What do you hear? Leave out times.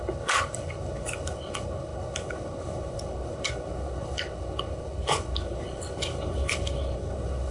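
Small plastic clay containers being opened and handled, giving sharp clicks and taps at irregular intervals.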